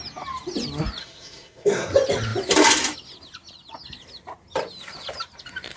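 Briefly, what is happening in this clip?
Domestic chickens clucking amid constant rapid high chirping.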